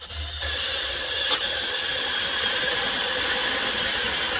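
DeWalt cordless drill boring a 3/8-inch hole through a thin metal sconce base. A quick chatter of clicks comes as the bit bites in, then the bit cuts the metal with a steady, high, hissing scrape.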